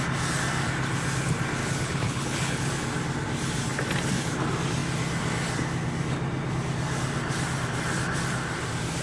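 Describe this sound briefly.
Small plug-in car heater/defroster fan blowing steadily against the windscreen, over the car's engine running at idle. A few brief clicks and rubbing from the phone being handled.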